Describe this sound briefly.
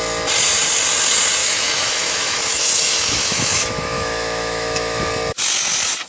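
Handheld plasma cutter hissing as it cuts through steel plate, in several long stretches that start and stop abruptly. Between them a steady machine hum with a pitched drone.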